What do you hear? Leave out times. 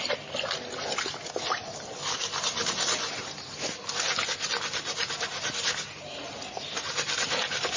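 Hands scrubbing and squeezing a wet cotton T-shirt in a plastic bucket of water: runs of quick rubbing strokes in bursts.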